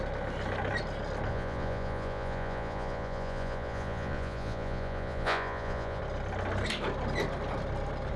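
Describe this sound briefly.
Compact tractor engine running steadily while it carries a heavy log slung under its front-loader forks, with a few short knocks.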